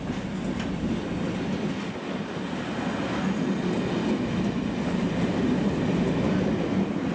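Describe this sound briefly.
A Colas Rail Class 37 diesel locomotive running loudly as its train passes, with wheels clattering over the rail joints.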